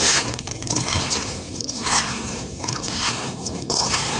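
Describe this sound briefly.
Damp, gritty yellow sand crunching and crumbling as a hand squeezes and presses into it.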